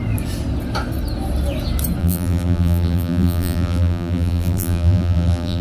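Plastic wire strands rubbing, squeaking and clicking against each other as they are threaded and pulled tight through knots in a woven plastic bag, with a few sharper clicks, over a low steady hum.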